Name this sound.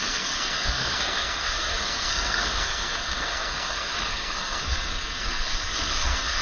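river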